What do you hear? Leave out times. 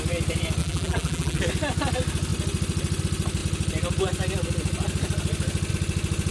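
The small motor of a bot penambang river ferry running steadily under way, a loud, even, low drone with a fine rapid pulse.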